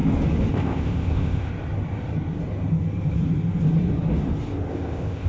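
Berlin U-Bahn H-class train running, heard from inside the car: a steady low rumble of wheels and running gear, with a sharp click about half a second in and a low hum swelling in the middle.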